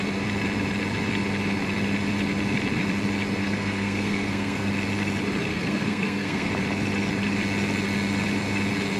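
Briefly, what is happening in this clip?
Wood lathe running steadily, its motor humming.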